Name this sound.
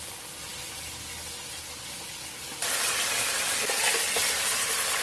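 frying food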